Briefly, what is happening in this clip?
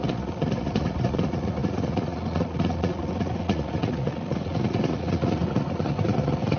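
Franz Müller SM 152 granulator running: its 2.2 kW electric motor and rotating blades make a steady hum with a constant whine. Frequent irregular clicks and clatter sit on top of the hum.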